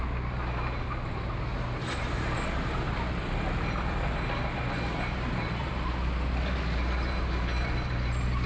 Walking through the traditional market, Construction noise, Traffic Sound
Kaohsiung City, Taiwan